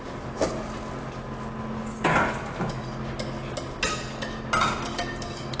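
Stainless-steel cookware clanking: a skillet and a mesh strainer knocking against a steel mixing bowl while the skillet's contents are poured through the strainer, about five sharp clanks spread out over a steady low hum.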